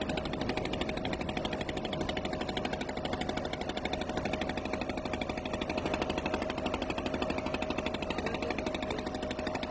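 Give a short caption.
Boat engine running steadily at a constant speed, a continuous chugging drone with a steady hum.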